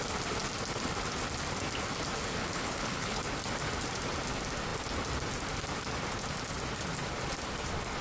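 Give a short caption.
Rain falling hard: a steady hiss dense with small drop hits.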